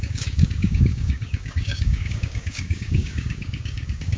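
Outdoor field ambience: an uneven low rumble of wind on the microphone, with a few faint clicks and snaps from coriander sprigs being picked and cut with a small knife.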